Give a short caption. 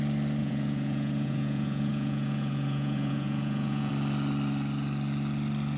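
John Deere farm-stock diesel tractor pulling a weight-transfer sled at full throttle, its engine running loud and steady under heavy load.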